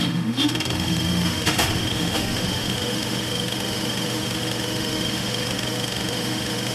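Steady hum made of several constant low tones and a thin high whine, with a single sharp click about one and a half seconds in.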